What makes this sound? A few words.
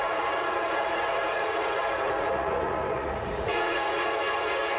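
train horn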